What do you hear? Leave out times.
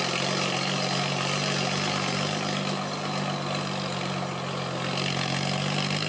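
Ford 8210 Gen I tractor's six-cylinder turbo diesel running steadily while pulling a loaded trailer.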